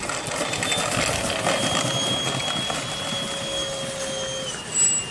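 Model T-28 warbird's motor and propeller running at low taxi throttle as the model rolls along the runway: a steady whine whose pitch drops slightly near the end.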